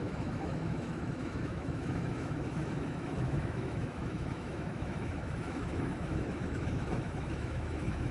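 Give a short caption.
Overhead crane hoist running steadily as it carries a heavy timber slab on slings: a continuous mechanical rumble.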